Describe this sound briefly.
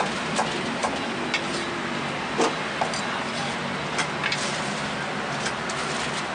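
Meat cleaver chopping on a thick round wooden chopping block.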